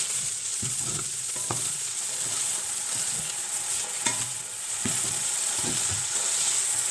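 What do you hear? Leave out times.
Food sizzling in a stainless steel pan while a slotted spatula stirs and scrapes through it, with many small clicks and taps of the spatula against the pan.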